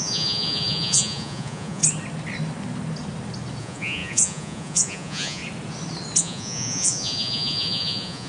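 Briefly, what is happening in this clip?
Birds singing.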